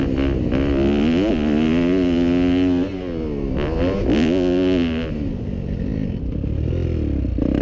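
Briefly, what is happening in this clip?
Yamaha 250F four-stroke single-cylinder dirt bike engine ridden hard, its revs climbing and falling again and again with throttle and gear changes.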